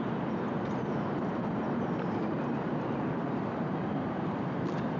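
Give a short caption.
Steady hum of city street traffic.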